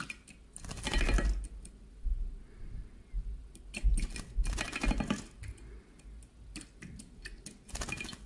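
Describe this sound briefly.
European goldfinch bathing in a shallow metal dish: bouts of splashing and wing-fluttering.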